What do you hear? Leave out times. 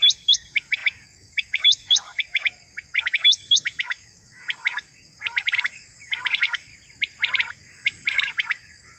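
Quail (batair) calling.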